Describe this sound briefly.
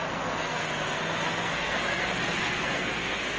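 Four-wheel-drive pickup trucks crawling through deep mud, their engines running under load. The sound grows louder as the trucks come close.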